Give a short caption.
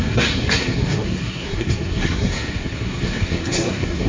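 Coalfield Express passenger train running on the line, heard from on board: a steady low rumble of the coaches with sharp clacks of the wheels over rail joints coming in clusters now and then.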